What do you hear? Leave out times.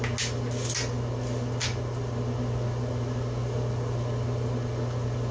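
Letter pieces of a wooden alphabet puzzle being handled and set into the board, giving about a dozen scattered sharp clicks and knocks.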